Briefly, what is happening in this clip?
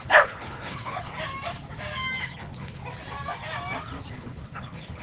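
Filipino native chickens clucking and calling.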